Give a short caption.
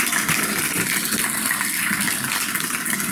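Audience applauding.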